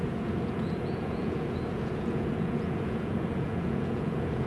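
Steady low rumble of the helicopter destroyer JS Kaga's gas-turbine propulsion as the ship passes close by.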